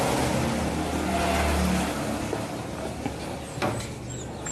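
Low engine rumble that fades after about two seconds, with a single sharp knock a little under four seconds in.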